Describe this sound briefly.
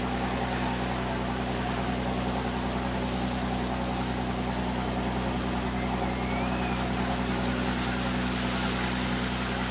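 A small motorboat's engine running at a steady speed, a constant low drone, over a hiss of water and wind.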